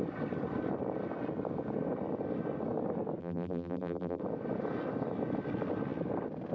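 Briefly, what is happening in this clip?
Airbus H125 helicopter, a single-turbine AS350 type, flying by with its steady rotor and turbine noise.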